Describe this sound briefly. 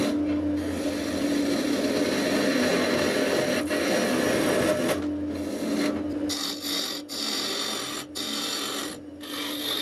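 Wood lathe spinning a cylindrical wooden blank while a hand-held turning chisel cuts its surface.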